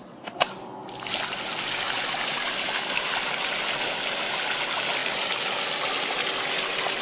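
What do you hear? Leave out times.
Two sharp clicks as a waterproof mains plug is pushed together.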